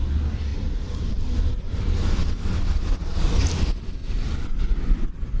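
Wind buffeting a small camera's built-in microphone: a loud, continuous low rumble that swells and dips, over faint street ambience.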